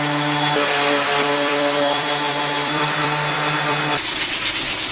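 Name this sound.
orbital sander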